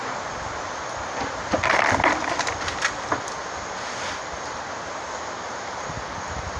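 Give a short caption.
Steady wind noise from hurricane weather.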